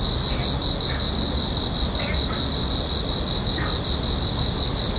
福州山公園, Taipei City, Taiwan - Sound of insects
In the park, Sound of insects, Frog sound
Zoom H2n MS+XY
5 July 2015, 20:08